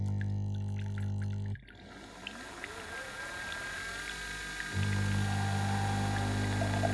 Sound effects > Objects / House appliances
FOODMisc 32bF Nespresso Espresso Machine
Recording of making coffee with a Nespresso coffee maker from start to finish on a Zoom H4n Stereo